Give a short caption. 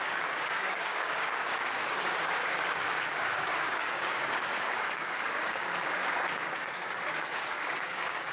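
A large seated audience applauding, a steady, dense clapping that holds its level throughout.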